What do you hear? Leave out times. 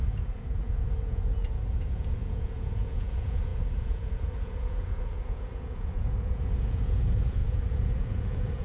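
Airbus A350-941's Rolls-Royce Trent XWB engines running at low power as the airliner taxis, a steady jet whine over a heavy low rumble that swells and fades.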